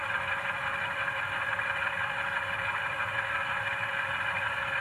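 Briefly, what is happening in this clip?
LokSound 5 decoder's recorded GE Dash9-44CW diesel engine sound, playing through an HO scale locomotive model's small onboard speaker and running steadily.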